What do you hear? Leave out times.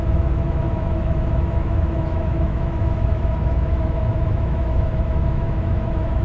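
Steady background hum: a low rumble with a faint, even whine made of a few steady tones.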